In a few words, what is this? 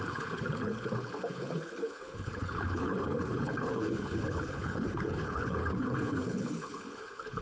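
scuba bubbles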